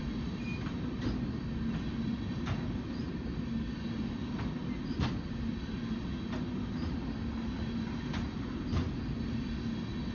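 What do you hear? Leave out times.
Empty railroad tank cars of an oil train rolling past.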